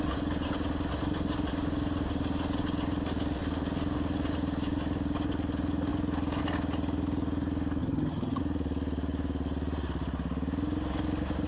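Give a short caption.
Yamaha Raptor 700R quad's single-cylinder engine, fitted with a full CT Racing exhaust, running while the quad is ridden. It holds a steady note for most of the time.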